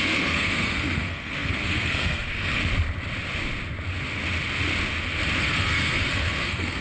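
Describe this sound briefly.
Skis running through powder snow, with wind rushing over the camera's microphone.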